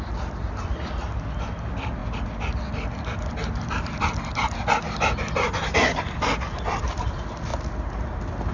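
Labrador retriever panting rapidly, breathing hard from running up and down slopes; the panting is loudest in the middle.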